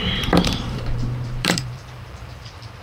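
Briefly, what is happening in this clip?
A handful of sharp knocks and clicks from things handled on a card table.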